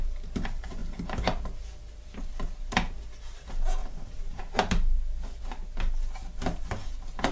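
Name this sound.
electrical connectors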